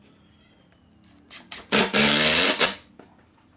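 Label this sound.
power tool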